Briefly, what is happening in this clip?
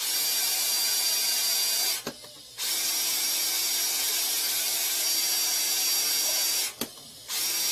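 Power drill driving a flexible-shaft drain cleaner into a clogged sink drain, running in bursts.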